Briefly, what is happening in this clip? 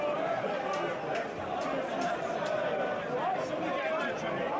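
Football crowd chanting in unison.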